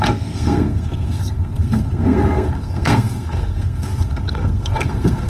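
A motherboard being slid and aligned inside a steel PC case: faint scraping and handling noise with a few clicks of board and metal. The sharpest knock comes about three seconds in.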